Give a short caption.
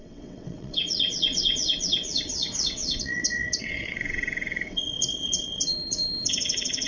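Birdsong.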